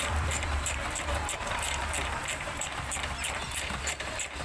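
Ratchet wrench clicking as it undoes an 8 mm bolt, a quick run of about four or five clicks a second, over a low hum that fades about halfway through.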